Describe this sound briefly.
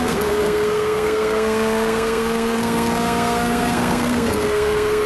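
Renault Clio Mk3 Cup race car's four-cylinder engine at full throttle, heard from inside the cabin. The pitch climbs steadily through each gear.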